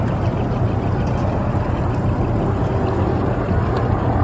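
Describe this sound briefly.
Small boat's outboard motor running steadily at low speed, with a low hum under water and wind noise.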